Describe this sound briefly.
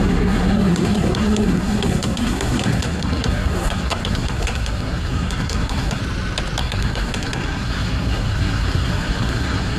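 Street traffic.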